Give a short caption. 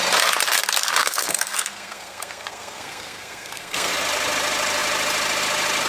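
A car engine idling while a tyre rolls slowly over plastic toys and crushes them.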